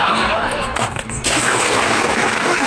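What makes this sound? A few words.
toy gun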